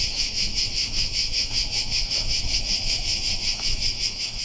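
A chorus of insects: a steady, high-pitched buzz pulsing about ten times a second, with a faint low rumble beneath it.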